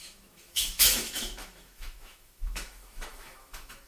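A handful of sharp knocks and clacks, about five in four seconds with the loudest about a second in: small hard objects being handled and set down on a tabletop.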